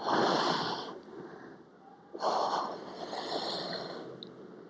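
A woman breathing hard through a clip-on microphone while she holds and then releases a two-leg seated stretch. There are two long breaths: one of about a second, then a longer one of about two seconds.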